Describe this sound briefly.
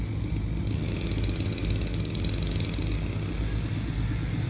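Chainsaw running while felling a large tree: the engine holds steady.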